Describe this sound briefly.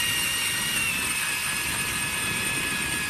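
Power ice auger drilling a hole through the ice.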